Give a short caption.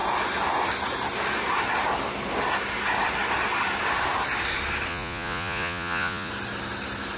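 WAP pressure washer running with a steady motor-and-pump hum, its high-pressure water jet hissing as it sprays a brush cutter's engine. The hiss swells and eases as the jet moves.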